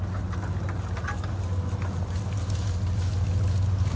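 A vehicle engine idling with a steady low hum, while bison walk past close by, their hooves making scattered clicks and rustles on dry grass.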